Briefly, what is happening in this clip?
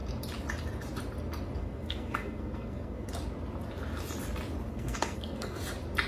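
Close-up eating sounds of a braised pig's trotter being gnawed and chewed.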